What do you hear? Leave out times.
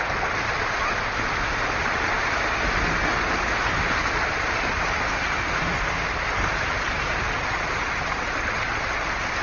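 Shallow river flowing over gravel and stones, a steady noise of running water.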